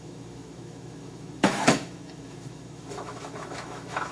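Two quick, loud clunks about one and a half seconds in as chopped vegetables are tipped from a plastic container into a roasting pan, then faint scraping and knocking as the pan is handled, over a steady low hum.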